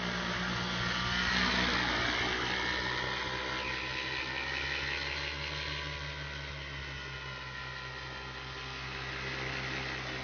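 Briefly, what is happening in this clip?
Paramotor's engine and propeller droning as the powered paraglider circles overhead.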